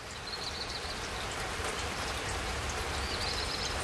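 Steady rain falling: an even, continuous hiss that grows a little over the first second.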